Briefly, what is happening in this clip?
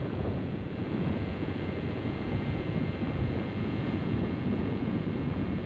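Wind rushing over the microphone of a moving motorcycle, over steady engine and road noise.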